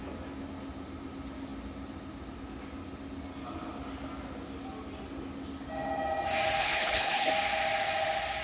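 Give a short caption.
A Meitetsu 6500-series electric train stands at an underground platform, its equipment giving a steady hum.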